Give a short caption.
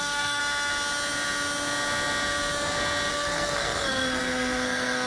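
Brushless electric motor and propeller of a Dynam Hawk Sky RC plane whining in flight, heard from a camera mounted on the plane.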